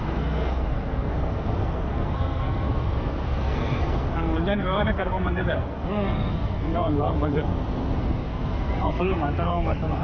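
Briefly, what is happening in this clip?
Steady low rumble of a vehicle on the move, engine and road noise, through town traffic.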